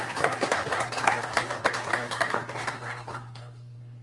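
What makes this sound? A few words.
applause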